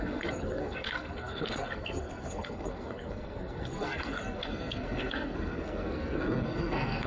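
Irregular clicks, taps and scrapes of fishing gear being handled on the rocks, over a low, steady wash of surf.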